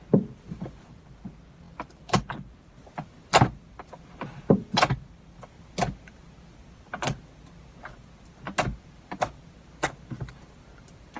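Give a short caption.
Purple slime being kneaded and squeezed by hand, giving irregular sharp clicks and pops as air pockets in it burst.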